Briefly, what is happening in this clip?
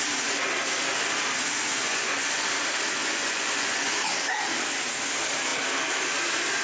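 Canister vacuum cleaner running steadily as its nozzle is pushed over the floor.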